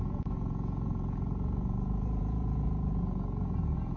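BMW M4 coupé's engine running at idle through its quad exhausts, the engine speed swelling gently up and back down twice.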